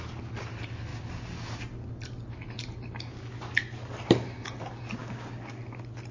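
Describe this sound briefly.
Close-miked chewing and eating of a seafood boil: small wet mouth clicks and smacks throughout, with a few sharper cracks.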